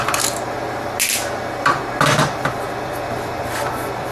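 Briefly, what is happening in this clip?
Small screwdriver clicking and tapping against screws in the plastic underside of a Samsung NP355V5C laptop as the screws holding the keyboard are backed out: scattered, irregular sharp clicks with short quiet gaps.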